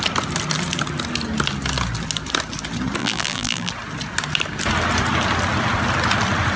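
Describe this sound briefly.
Raindrops dripping off wet leaves onto dry leaf litter: scattered, irregular sharp taps over a low rumble.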